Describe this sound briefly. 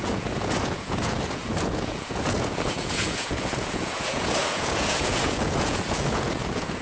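Wind buffeting the microphone held out of a fast-moving LHB passenger coach, over the steady rumble of the train running on the track.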